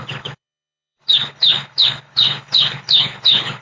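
Newly hatched chicks peeping: high, downward-sliding peeps that turn into a loud, regular run of about three a second, after the sound cuts out completely for under a second near the start. A steady low hum lies underneath.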